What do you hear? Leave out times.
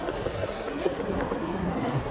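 Ocean surf washing over and around a coastal rock platform, with wind buffeting the microphone.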